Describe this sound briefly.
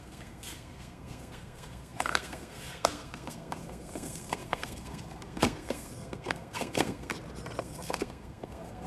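Hard plastic seat covers and cushion being pushed and snapped onto a suspension seat's frame.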